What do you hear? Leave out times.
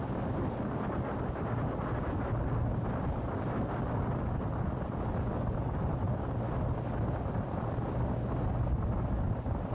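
Fishing boat's engine running steadily underway, a constant low hum, with wind buffeting the microphone and water rushing past the hull.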